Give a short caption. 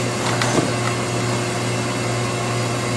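Steady low room hum, like a fan or appliance running.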